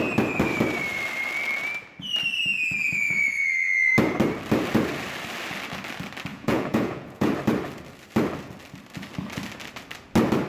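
Aerial fireworks going off overhead: two long whistles, each sliding slightly down in pitch over about two seconds, then a string of sharp bangs with crackling between them.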